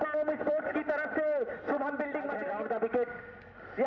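A man speaking continuously: Hindi cricket commentary.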